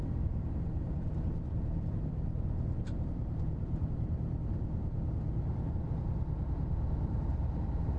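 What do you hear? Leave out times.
Isuzu Gala III coach with its 12PE1 V12 diesel, heard from inside the bus while driving along at a steady pace: a constant low engine drone with a faint whine above it.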